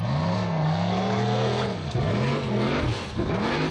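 Formula offroad buggy's engine revving hard while climbing a steep gravel slope: held high for about two seconds, then revved up and down several times in quick succession.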